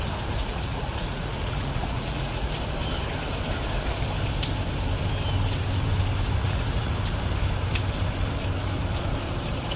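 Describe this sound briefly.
Steady rain falling, a continuous hiss with scattered drops and dribbles, over a low rumble that swells at times.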